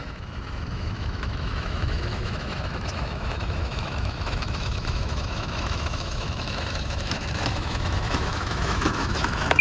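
Wind buffeting the microphone, with the Turbo Timber Evolution's electric motor and propeller whirring at taxi throttle, growing louder over the last few seconds as the plane taxis in close. A short high beep just before the end.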